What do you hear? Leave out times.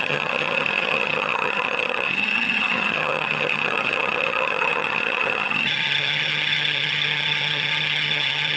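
Small lathe spindle motor whining steadily while a cutting tool turns down the shank of a hex bit held in its drill chuck, with irregular scraping from the cut.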